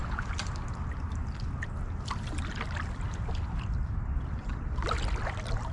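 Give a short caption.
Creek water lapping and trickling around a drifting kayak, with scattered small ticks and drips against the hull.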